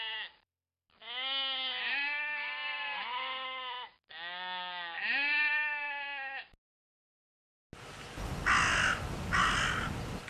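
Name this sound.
sheep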